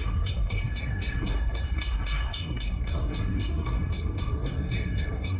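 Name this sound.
crossing bell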